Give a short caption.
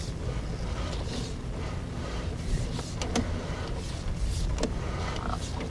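Sewer inspection camera's push cable being reeled back out of a drain line.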